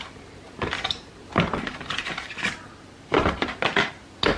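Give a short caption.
Plastic food-storage containers and a thin clear plastic clamshell punnet being handled as strawberries are moved between them: irregular hollow knocks, lid clicks and crackling of the thin plastic.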